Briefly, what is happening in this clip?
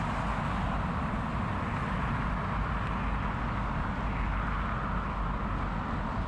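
Steady road traffic noise with a continuous low rumble and no distinct events.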